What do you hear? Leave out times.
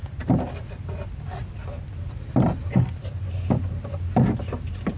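Hands handling and cleaning the electrical connector of the EVAP leak detection pump under a VW Jetta: scattered clicks and knocks.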